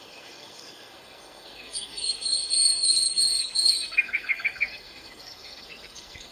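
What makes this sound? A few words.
songbird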